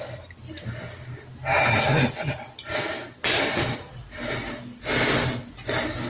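A man breathing hard with three faint exhales, the middle one sharp and sudden, like the breaths of someone working through dumbbell curls.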